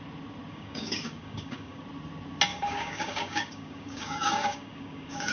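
Steel spoon scraping and clinking against a metal kadai while stirring thickened, lumpy sugar syrup thinned with water, in several short bursts, a couple with a brief metallic ring.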